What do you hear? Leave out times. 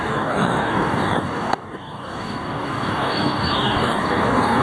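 City road traffic.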